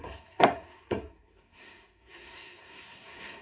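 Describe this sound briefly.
A wooden board handled on a wooden saw table.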